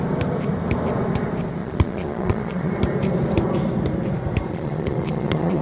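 Soft knocks of a football being touched with the feet, the loudest about one and a half seconds in, over a steady low background rumble, with many short high ticks scattered throughout.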